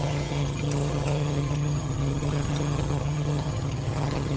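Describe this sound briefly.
A vehicle engine running at low speed on a rough, steep trail section, the throttle rising and falling.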